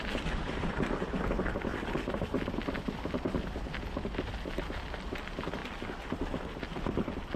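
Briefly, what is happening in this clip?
Wind rushing over the microphone of a moving bicycle, with tyre noise from the path.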